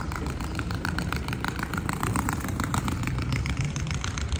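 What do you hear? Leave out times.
City street traffic: car engines running and passing on a boulevard.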